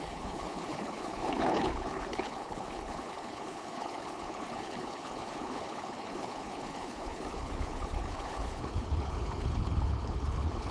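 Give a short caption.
A shallow, rocky stream rushing steadily over stones.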